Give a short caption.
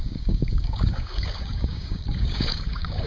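Kayak moving over choppy water.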